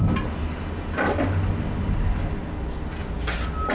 neoscenes: dumping a load of stuff